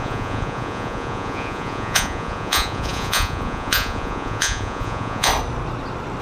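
Six sledgehammer blows on a drift held in tongs, driving it through a hole in a red-hot forged swage block. Each is a sharp metallic strike with a short ring, about two every second, the last coming after a slightly longer gap.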